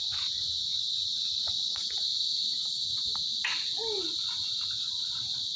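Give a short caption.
Insect chorus.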